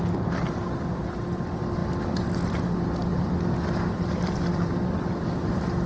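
Ro-ro passenger ferry Ferry Osaka II's engines humming steadily as it passes, a low drone across the water, mixed with wind noise on the microphone.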